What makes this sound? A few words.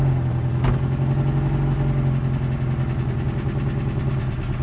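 car engine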